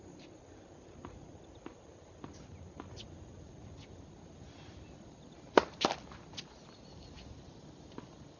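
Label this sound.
tennis serve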